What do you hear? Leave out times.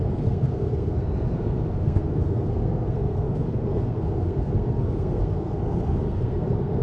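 Steady low rumble of road and tyre noise inside a Tesla's cabin at highway speed.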